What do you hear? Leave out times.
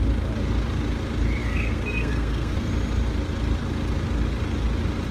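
Steady low rumble of road traffic and idling vehicles.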